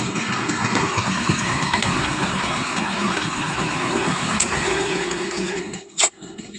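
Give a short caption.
Motorcycle engine running at low speed with a steady rumble.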